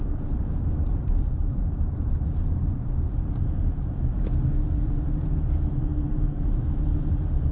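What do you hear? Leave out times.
Steady low road and engine rumble of a car driving along a city street.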